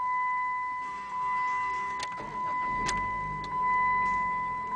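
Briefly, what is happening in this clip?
Keys clicking and jingling at the ignition.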